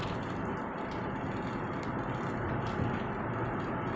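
Steady road and engine noise inside a car's cabin while it drives along a highway, mostly a low rumble of tyres on the road.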